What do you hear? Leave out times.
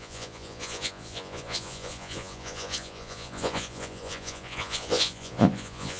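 A person eating close to the microphone, ASMR-style: biting and chewing, with many small sharp clicks and crackles throughout.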